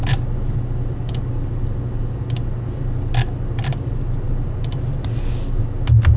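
Scattered clicks of a computer mouse and keyboard as options are picked from drop-down menus and a number is entered, over a steady low hum. A few dull knocks near the end.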